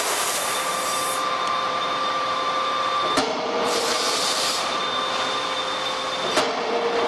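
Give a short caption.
Industrial power forging hammer forging a red-hot workpiece. A steady machine hum with a high tone runs throughout, broken by several sharp hammer blows and repeated bursts of loud hissing.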